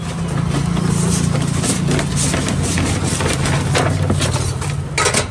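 Vinyl sticker sheet crackling and rustling as it is handled and pulled off a vinyl cutting plotter, with a louder crackle about four and a half seconds in. A steady low hum runs underneath.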